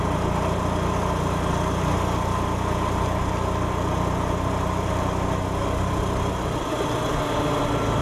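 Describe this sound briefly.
Small petrol engine of a golf cart running steadily as the cart drives along.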